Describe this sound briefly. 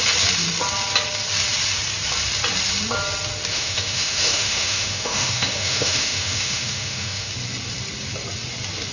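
Sliced onion and garlic sizzling in hot oil in a black wok, stirred and scraped with a spatula.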